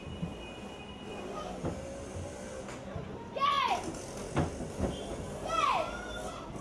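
Two sharp karate kiai shouts from young students, each a short cry that falls in pitch, about two seconds apart, with a thud between them, over steady chatter of a children's audience.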